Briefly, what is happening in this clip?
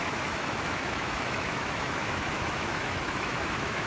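Steady rushing of a rocky mountain river running over small rapids.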